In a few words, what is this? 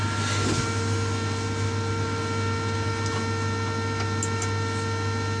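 electrical hum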